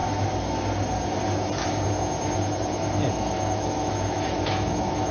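Bosch Logixx 8 front-loading washing machine on its 800 rpm spin, a steady hum and whir. It runs evenly with no shaking or knocking, a sign that it stands level and firm on its adjusted feet.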